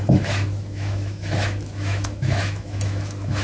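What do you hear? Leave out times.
Hands kneading a soft yeast dough of flour, water and egg in a plastic bowl: soft, rhythmic squishing and rubbing strokes.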